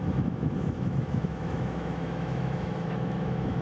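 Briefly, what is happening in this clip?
Boat engine running steadily at one even pitch while under way.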